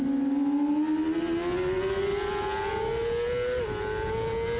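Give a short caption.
Inline-four sport bike engine at high revs on track, heard from the rider's own bike with wind rushing over the microphone.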